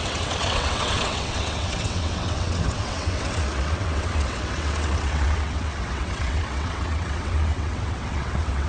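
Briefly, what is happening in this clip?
N-gauge TOMIX 185 series model electric train running on plastic viaduct track.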